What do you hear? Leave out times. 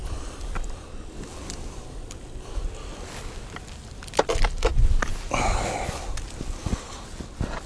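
Boots walking on lake ice.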